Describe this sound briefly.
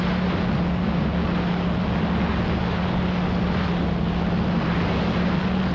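ATV engine running at a steady pitch while riding, with wind noise on the microphone.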